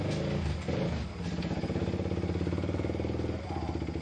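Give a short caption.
Single-cylinder Suzuki Moto 450 supermono race bike engine running steadily.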